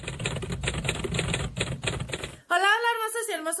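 Rapid typewriter clacking, a dense run of keystrokes that stops abruptly about two and a half seconds in, followed by a woman's voice starting to speak.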